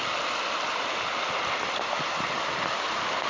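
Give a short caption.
Kananaskis River flowing over rocks and shallow riffles.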